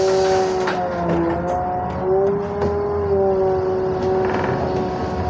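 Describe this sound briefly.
Ride inside a LiAZ-52803 trolleybus: the electric drive whines in several tones that dip and rise together as it slows and picks up speed in traffic.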